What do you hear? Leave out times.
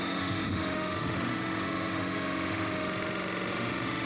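Compressed-air spray gun hissing as it sprays melamine lacquer onto wood, over the steady hum of an air compressor motor running.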